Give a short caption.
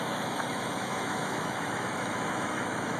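Steady engine hum of parked food trucks running their on-board motors.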